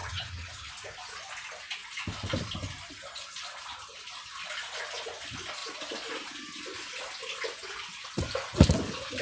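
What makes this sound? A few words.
running water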